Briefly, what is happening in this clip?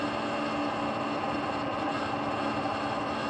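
Sur-Ron electric bike's motor and drivetrain whining while riding.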